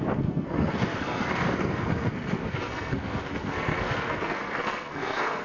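Wind buffeting the microphone while skiing downhill, a steady rumbling rush, with the hiss of skis scraping over hard, wind-blown snow that grows stronger about half a second in.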